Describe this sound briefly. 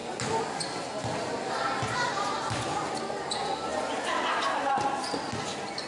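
A basketball bouncing on a concrete court in uneven thuds during live play, with background voices of the crowd.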